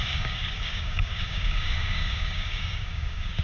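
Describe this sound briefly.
Wind noise from the airflow of paraglider flight buffeting the camera microphone.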